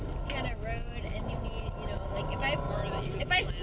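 Subaru Impreza 2.5TS's 2.5-litre flat-four engine running steadily at speed, with a constant low rumble of tyre and road noise from the packed-snow road, heard inside the cabin. Brief voices come about half a second in and again near the end.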